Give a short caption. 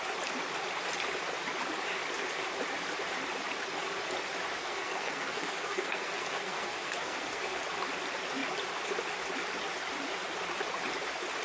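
Steady rushing and burbling of a flowing river, with a few faint clicks scattered through it.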